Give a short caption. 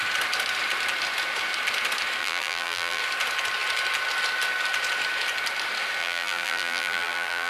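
Model Class 66 locomotive and cement tank wagons running past on a model railway: a steady high whine with rapid clicking of wheels over the track.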